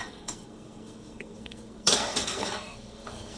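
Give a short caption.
Metal baking sheet put onto an electric oven's wire rack.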